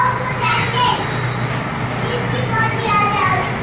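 Children's voices at a distance, short calls and chatter while they play, over a faint low steady hum.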